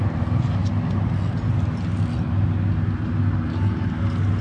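Steady low rumble of passing road traffic.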